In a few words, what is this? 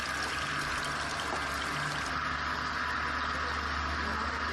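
street ambience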